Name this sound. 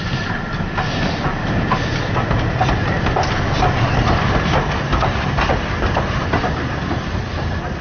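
steam locomotive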